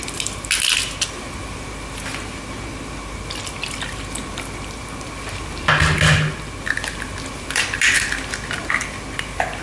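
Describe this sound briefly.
Ground beef being mixed by gloved hands in a stainless steel bowl.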